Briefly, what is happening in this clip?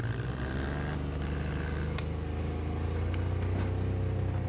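Small engine of a ride-on vehicle running steadily under the rider, its pitch shifting up and down several times with throttle, with scattered rattles and clicks from the bouncing machine.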